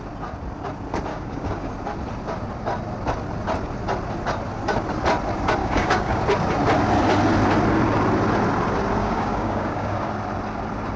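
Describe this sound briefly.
Nilgiri Mountain Railway toy train pulling out past the platform: wheels clicking over the rail joints, the clicks coming faster as it gathers speed.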